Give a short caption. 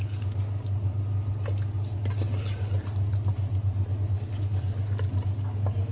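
Wooden spoon stirring thick chicken and yogurt masala in a clay pot, with irregular scraping and light knocks of the spoon against the pot, over a steady low hum.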